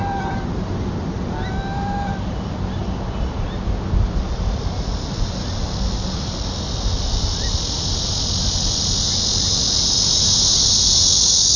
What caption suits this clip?
Soundscapes > Urban
Cicadas and gooses
Recorded in a park in Suzhou, China yesterday. You can hear the cicadas on the trees and the gooses by the pond.
birds, insects, nature, summer